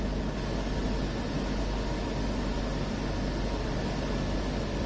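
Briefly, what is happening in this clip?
Steady cabin noise inside a Hong Kong Peak Tram funicular car: a low hum under an even hiss, with faint steady whines and no distinct events.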